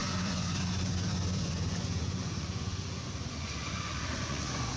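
A motor vehicle's engine running with a steady low hum, loudest in the first two seconds and easing off after.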